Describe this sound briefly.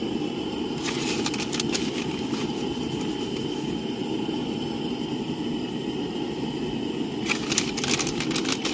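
Plastic bag of shredded mozzarella crinkling as it is handled, in three bursts of rustling, over a steady low background rumble.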